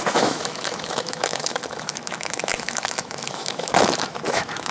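Plastic and foil snack packets and a clear plastic bag crinkling and crackling as they are handled, a busy run of small crackles with a louder rustle about four seconds in.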